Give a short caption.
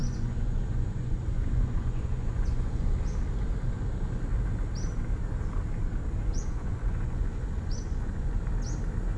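Steady low vehicle rumble.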